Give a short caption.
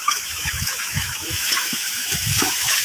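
Rubber boots splashing and sloshing through shallow seawater, footstep by footstep at an uneven pace.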